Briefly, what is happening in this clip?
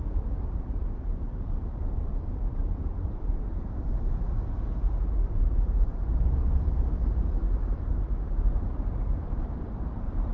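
Steady rush of wind and city traffic noise heard from a moving bicycle.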